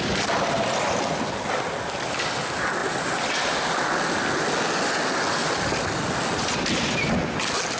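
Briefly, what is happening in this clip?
Skateboard wheels rolling on smooth concrete, with a few sharp clacks of the board being popped and landing on flip-trick attempts.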